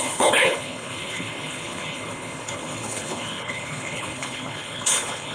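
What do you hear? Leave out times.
Metal spatula scraping and knocking against a metal kadai as pieces of hilsa are turned in simmering mustard gravy.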